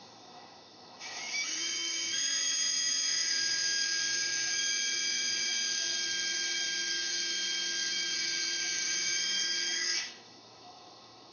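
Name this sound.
surgical drill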